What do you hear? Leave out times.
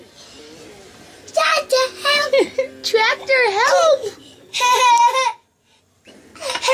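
A toddler boy laughing and squealing in several excited high-pitched bursts, the pitch sliding up and down.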